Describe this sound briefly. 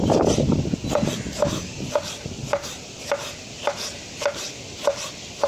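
A knife slicing a tomato on a wooden cutting board.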